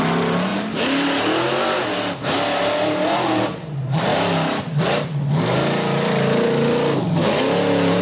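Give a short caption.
Rock bouncer buggy engines revving hard and repeatedly as they power up a steep dirt hill climb, pitch swinging up and down with the throttle. The sound breaks off briefly several times, with short drops between clips.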